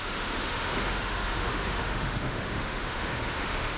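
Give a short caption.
Tow truck's engine running as the loaded truck moves slowly, a steady low drone with road and tyre noise.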